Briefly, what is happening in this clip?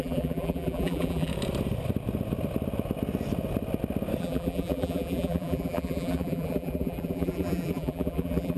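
Dirt bike engine running at low speed under the rider, a dense steady rumble.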